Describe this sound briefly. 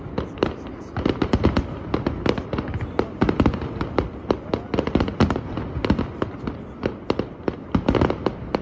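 Fireworks display going off.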